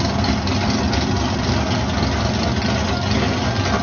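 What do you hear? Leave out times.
Drag-racing '40 Willys gasser's engine running loud at the strip.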